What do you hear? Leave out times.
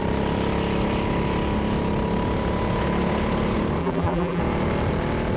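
Go-kart engine running hard.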